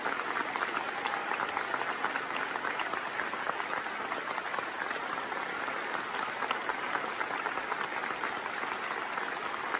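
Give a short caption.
A large audience applauding: dense, steady clapping from thousands of hands.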